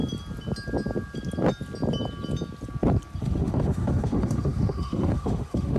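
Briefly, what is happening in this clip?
Wind chimes ringing, several overlapping held tones that fade and are struck again, under loud irregular low gusts of wind buffeting the microphone.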